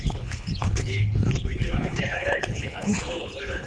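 Wind buffeting the phone's microphone in gusts, with voices talking underneath.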